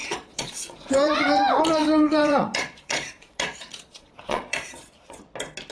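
Metal forks clinking and scraping against plates as people eat noodles. A person's voice makes a long, drawn-out sound at the very start and again from about one to two and a half seconds in; the rest is short fork clicks.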